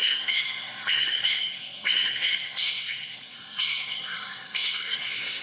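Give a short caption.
Forest ambience fading in.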